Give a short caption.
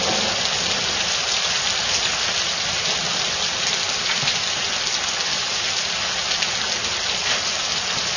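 Hailstorm: rain and hail falling steadily on leaves and the ground, a dense, even patter of many small impacts.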